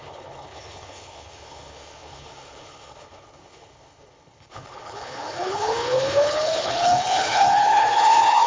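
Electric motorcycle's motor and drivetrain driving a chassis dyno roller in a full-throttle pull: a knock about halfway through, then a loud whine that rises fast in pitch and levels off near the end as the bike nears top speed in mode 4. A faint falling whine runs before the knock.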